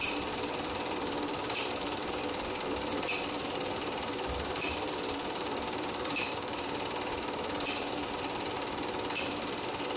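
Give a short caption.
Cine film projector running.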